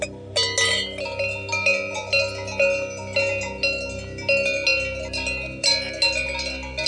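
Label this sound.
cowbell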